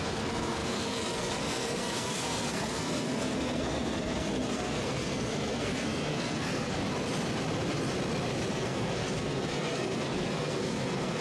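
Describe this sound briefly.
Freight train of tank wagons behind EF210 and EH200 electric locomotives rolling past at close range, steel wheels clattering over the rail joints.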